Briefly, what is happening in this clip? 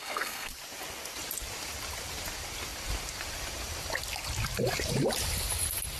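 Shallow stream water running and trickling.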